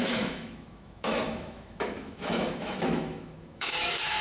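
Metal wire rack and tray being slid out of an air fryer oven's rails: a series of scrapes and knocks, about six in five seconds.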